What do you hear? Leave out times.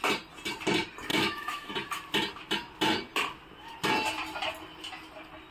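A sieve knocking and scraping against a steel bowl as boiled potatoes are pressed through it by hand.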